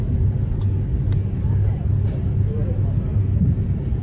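A few faint taps of a knife cutting a tomato on a plastic cutting board, over a steady low motor hum.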